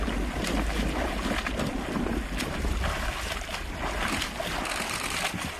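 Water splashing and lapping, with wind rumbling on the microphone through roughly the first half.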